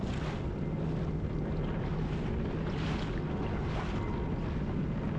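Sea-Doo Fish Pro jet ski running steadily underway, a constant engine hum under heavy wind noise on the microphone and rushing water.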